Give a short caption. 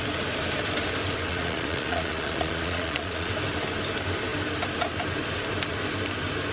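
Sliced onions frying in oil in a metal saucepan over a steady low hum.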